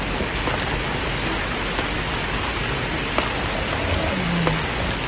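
A steady, even hiss with a few faint clicks, and faint distant voices about four and a half seconds in.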